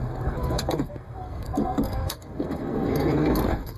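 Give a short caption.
A bunch of car keys jangling in the hand.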